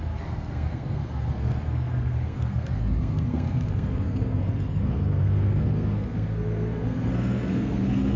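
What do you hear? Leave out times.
Street ambience.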